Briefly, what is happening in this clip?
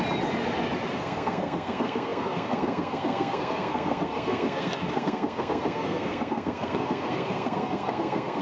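Express train passing close by at speed: a loud, steady rush of steel wheels on the rails, with clickety-clack as the coaches cross the rail joints.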